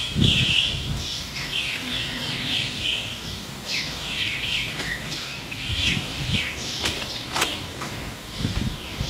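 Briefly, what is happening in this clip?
Birds chirping and calling, many short overlapping chirps with a few lower calls among them, over a steady outdoor background.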